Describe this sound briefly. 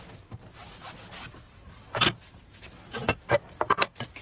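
Kitchen handling sounds: irregular taps, clicks and light clatters of hands working with food and kitchenware on a plastic cutting board.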